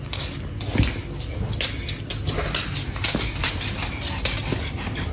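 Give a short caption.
A pug's claws clicking irregularly on a wooden floor as it walks and turns about.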